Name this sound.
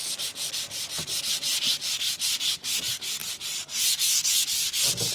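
sandpaper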